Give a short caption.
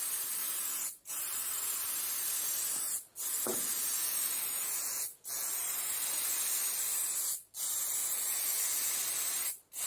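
Aerosol spray can spraying automotive paint onto a car roof.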